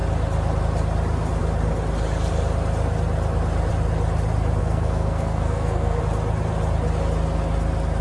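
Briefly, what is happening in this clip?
A cruise boat under way: its engine drones steadily under the rush of water along the hull, with no change in pace.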